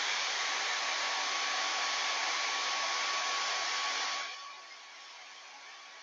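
Handheld hair dryer blowing steadily, drying freshly applied chalk paste. Its rush drops sharply in level about four and a half seconds in.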